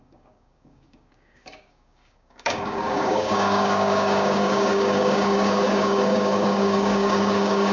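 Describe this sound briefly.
A few light metal clinks as a rod is set in a lathe's three-jaw chuck.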